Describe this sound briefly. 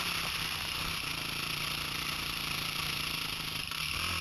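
Dirt bike engine running under way, its pitch rising and falling with the throttle.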